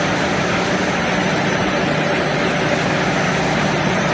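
Pet-treat extrusion line machinery running: a steady mechanical drone with a low hum.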